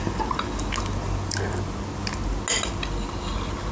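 Close-miked eating of a soft raspberry, yogurt and cottage-cheese dessert with a spoon: quiet chewing and small wet mouth clicks, with one sharp clink of the metal spoon against the glass bowl about two-thirds of the way through.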